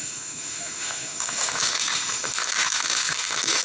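Plastic packet of grated parmesan cheese crinkling and rustling as it is handled, with crisp crackles starting about one and a half seconds in.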